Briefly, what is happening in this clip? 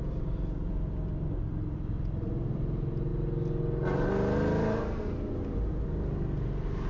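Mustang GT's 5.0 V8 cruising in gear after an upshift, a steady engine drone with road noise.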